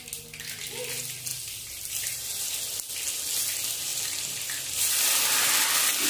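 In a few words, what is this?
frying oil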